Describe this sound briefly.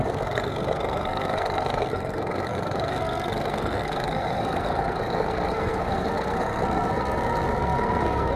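Go-kart engine heard from onboard at racing speed.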